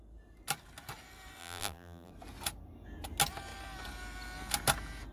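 Alpine 5900 car CD player's motorised disc-loading mechanism: a run of sharp mechanical clicks, then a small motor whirring for about two seconds with a slight dip in pitch as it starts, while the CD is ejected through the slot, ending in two more clicks.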